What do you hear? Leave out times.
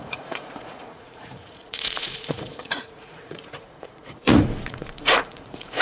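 A person getting out of a car.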